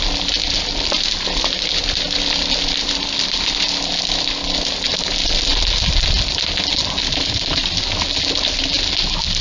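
Underwater ambience recorded in the sea: a continuous fine crackle of many small sharp clicks. From about five and a half seconds in, a low rush of moving water joins it as the diver swims up toward the surface.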